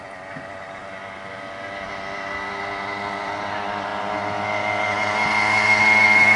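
Motorbike engine running at a steady pitch as it approaches, growing steadily louder.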